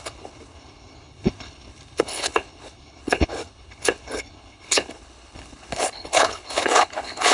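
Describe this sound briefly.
Irregular sharp knocks and chopping strokes with scraping between them, and a few short bursts of hiss.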